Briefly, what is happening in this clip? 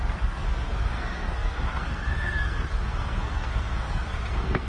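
Wind rumbling on the microphone over a steady outdoor hiss.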